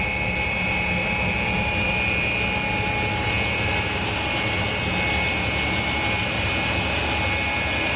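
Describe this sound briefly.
Steady machinery drone with a constant high whine over a low hum.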